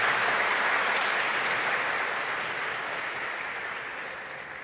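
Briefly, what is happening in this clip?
Audience applauding.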